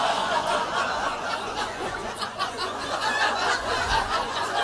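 Comedy club audience laughing after a punchline, loudest at the start and then dying down.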